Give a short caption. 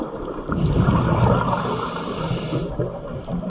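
Scuba diver breathing through a regulator underwater.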